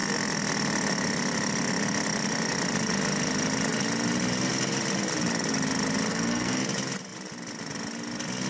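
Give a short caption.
Small two-stroke moped engines idling while standing still, the idle speed rising and falling unevenly.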